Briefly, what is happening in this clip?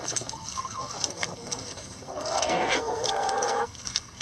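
A flock of Rhode Island Red and barred hens clucking softly while pecking and tearing at banana leaves, with many sharp beak ticks and leaf rustles.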